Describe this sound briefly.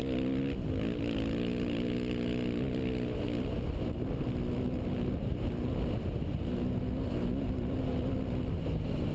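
Dirt bike engine running hard at speed, its revs repeatedly climbing and dropping back as the rider works the throttle and gears, heard from a helmet-mounted camera with wind and rough-ground rumble underneath.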